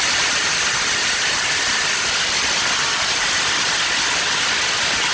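Bosch GDX 18V-200 cordless impact wrench hammering without a break as it works to break loose a large, heavily torqued bolt. It starts abruptly and keeps up a loud, even run of rapid impacts.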